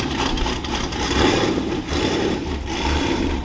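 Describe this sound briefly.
Chevrolet Camaro's engine idling with a loud exhaust rumble, swelling briefly a couple of times.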